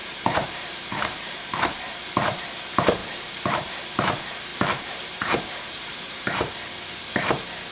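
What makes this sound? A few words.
knife chopping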